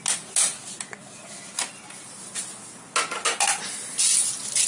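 Plastic airsoft BBs being loaded into a spring rifle's magazine: scattered small clicks and rattles, with a quick run of clicks about three seconds in and a brief rattle just after.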